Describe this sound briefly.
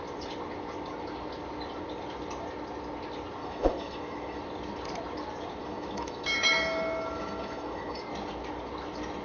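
Steady water trickle and hum of aquarium filtration and aeration, while a plastic mesh tank divider is lifted out of the water.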